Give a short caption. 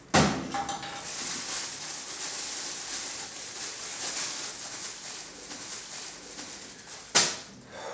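Paper rustling as a crumpled sheet is unfolded in the hands, between two sharp knocks.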